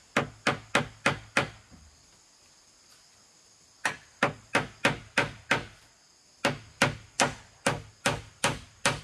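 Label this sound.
tool strikes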